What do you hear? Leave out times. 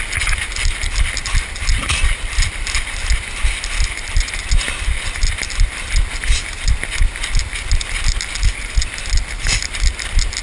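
Footfalls of a runner on snow-covered ground, picked up by a GoPro worn on the runner's body.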